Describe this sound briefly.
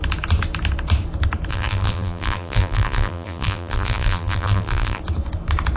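Typing on a Vortex PC66 mechanical keyboard with lubed KTT Red Wine linear switches: a fast, continuous stream of deep, muted 'thock' keystrokes.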